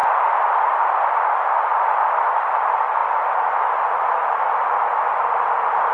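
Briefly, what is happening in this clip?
Windy-night ambience: wind blowing in a steady, even rush with a faint whistling tone in it.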